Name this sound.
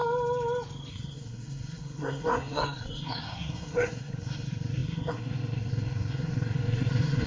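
dog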